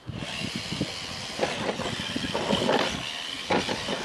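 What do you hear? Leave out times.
Radio-controlled rock crawler driving over grass and dry ground, its tyres and chassis crackling and scuffing through the grass under a high motor whine.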